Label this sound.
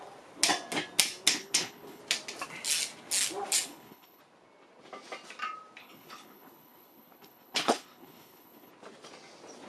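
ratchet wrench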